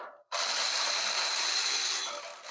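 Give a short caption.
Cordless power driver with a socket running in two bursts, backing out a 9/16 winch mounting bolt.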